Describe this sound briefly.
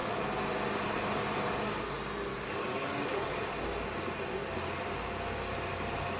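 Crawler dozer's diesel engine running under load, heard from on the machine.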